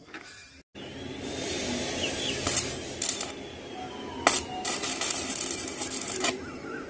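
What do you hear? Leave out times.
Stick welding on a mild-steel handrail post: the electrode crackles and hisses in several short bursts as the arc is struck to tack the post to its base plate.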